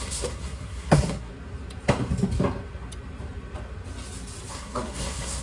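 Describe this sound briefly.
Cardboard packaging and wooden crate slats being handled and tossed aside, with scattered knocks, clatters and scrapes.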